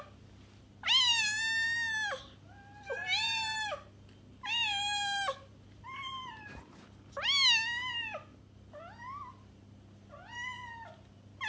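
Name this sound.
cat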